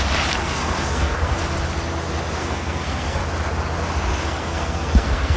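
Wind buffeting the microphone: a steady low rumble with a light hiss above it. A couple of sharp knocks come near the end.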